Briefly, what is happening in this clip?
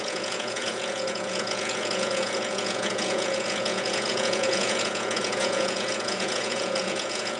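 Benchtop drill press running steadily, its motor giving a constant mechanical hum.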